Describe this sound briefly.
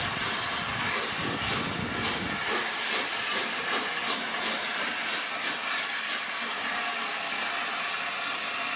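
Three-cylinder LNER Peppercorn A1 Pacific steam locomotive 60163 Tornado moving slowly at close range.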